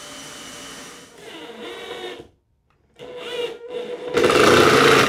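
Cordless drill-driver driving screws into plywood: a steady motor whine, then several short runs that rise in pitch and stop, the last and loudest near the end.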